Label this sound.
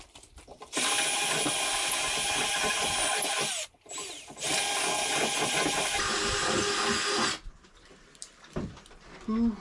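power drill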